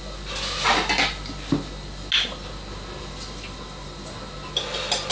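A few scattered light clinks and knocks as a small glass bowl and a hand whisk are picked up and handled, the sharpest about two seconds in, with the first few whisk strokes against the glass near the end.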